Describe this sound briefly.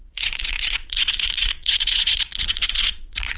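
Fast typing on a Neo65 mechanical keyboard with Sillyworks x HMX Hyacinth V2U linear switches, a carbon fiber plate, no foam and Cherry-profile double-shot ABS keycaps.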